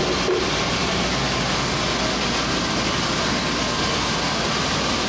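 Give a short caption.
Steady hiss of water falling in an indoor rain-curtain fountain.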